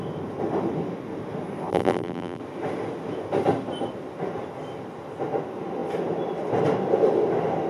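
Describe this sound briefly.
Sotetsu 12000 series electric train running at speed, heard from the driver's cab: a steady running noise with sharp clacks of the wheels over rail joints and points.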